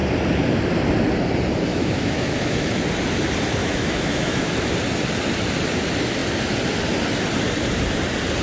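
Several small waterfalls pouring into a pool: a steady rush of falling water.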